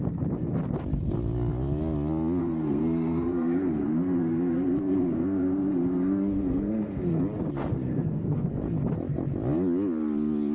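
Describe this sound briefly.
KTM 250 SX-F's single-cylinder four-stroke engine revving up and down over and over as the dirt bike is ridden hard.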